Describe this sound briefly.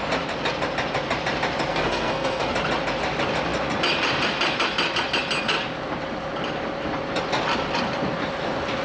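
Tracked hydraulic excavator working: a diesel engine running under load with a steady hydraulic whine, over continuous metallic rattling and clanking.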